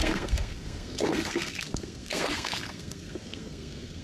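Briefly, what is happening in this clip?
A hooked pike thrashing and splashing at the water's surface.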